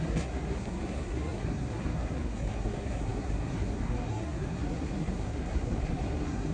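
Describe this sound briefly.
Steady cabin noise of an Airbus A320-family airliner in flight: the jet engines and airflow heard from a window seat as an even rumble.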